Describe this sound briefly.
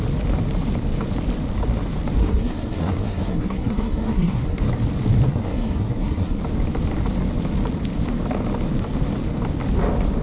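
Bicycle riding over a cracked paved road: a steady low rumble of tyres and wind, with many small clicks and rattles from the bike going over the rough surface.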